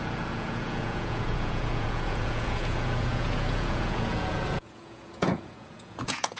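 A car running right beside the ground, its tyre rolling over wet concrete: a steady noise with a low hum. It cuts off abruptly about four and a half seconds in, and a few sharp cracks and clicks follow.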